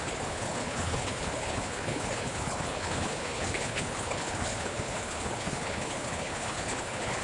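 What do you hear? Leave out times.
Steady rain falling, an even unbroken hiss of many drops.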